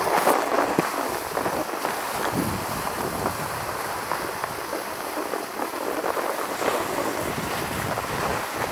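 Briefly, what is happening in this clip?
Skis hissing over groomed snow with wind rushing across the microphone during a downhill run.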